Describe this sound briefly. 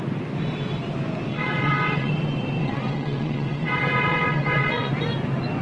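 Dense motorbike traffic: the steady hum of many small engines, with horns tooting again and again.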